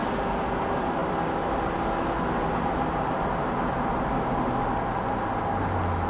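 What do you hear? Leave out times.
Car engine and road noise heard from inside the cabin while driving.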